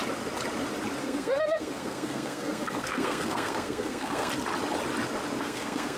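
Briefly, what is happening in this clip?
Water splashing and trickling.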